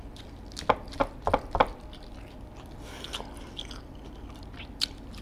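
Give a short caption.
A person eating close to the microphone: chewing.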